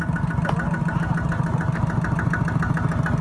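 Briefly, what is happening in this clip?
Kubota single-cylinder diesel engine of a walk-behind two-wheel tractor running steadily under load, in a fast, even beat of firing pulses, with a few sharp clacks scattered through it.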